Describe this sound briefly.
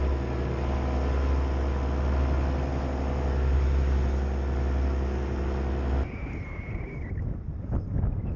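Paramotor engine and propeller running under heavy wind rush on the microphone.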